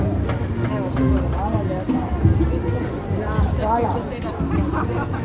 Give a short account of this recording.
Small glimpse of a jazz concert in the center of the city, fountain shower, people of course. Recorded with H5n + AKG C568 B